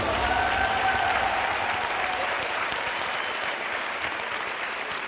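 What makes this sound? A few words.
audience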